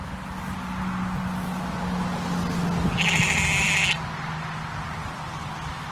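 A sheep bleats once, a quavering call of just under a second about three seconds in, over a steady low hum.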